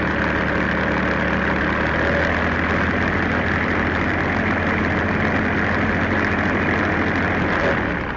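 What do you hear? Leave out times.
MWfly B25L 150 hp aero engine and propeller running steadily at taxi power, heard close up from the airframe.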